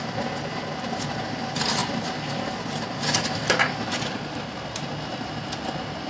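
Kitchen scissors snipping raw refrigerated biscuit dough into a baking dish: a few short, quiet cuts and handling sounds, about one and a half seconds in and again around three seconds in, over a low steady hiss.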